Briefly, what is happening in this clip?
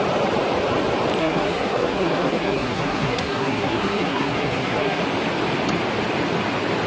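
Steady rushing of flowing water, an even noise that holds constant throughout.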